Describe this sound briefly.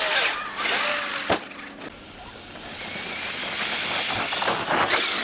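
Large radio-controlled trucks running and jumping on dirt.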